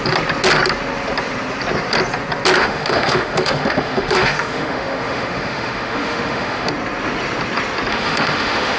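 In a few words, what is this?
wood chipper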